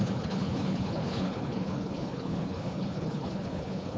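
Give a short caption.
City bus running along the road, heard from inside at the front: a steady engine hum with road noise.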